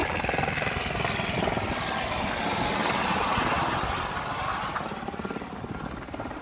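Steady motor drone with a fast chopping beat under a rush of wind and water; it swells about midway and eases toward the end.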